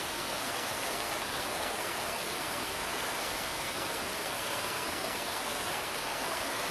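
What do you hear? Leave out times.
Steady, unbroken rushing of flowing creek water.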